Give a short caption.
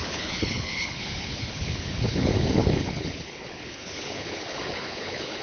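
Surf breaking and washing steadily onto a sandy beach.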